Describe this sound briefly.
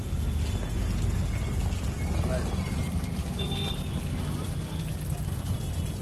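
Heavy rain falling steadily on a street and pavement, an even hiss with no breaks.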